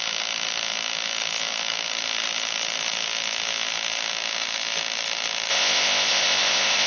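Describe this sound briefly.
AC TIG arc from an Everlast PowerTig 250EX welding aluminium: a steady buzzing hum that starts abruptly as the arc is struck and holds evenly throughout.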